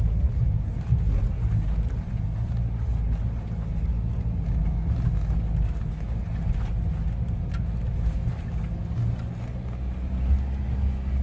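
A vehicle's engine running steadily, heard from inside the cab as it crawls along a rough dirt track, with a few knocks and rattles from the body. It gets a little louder near the end.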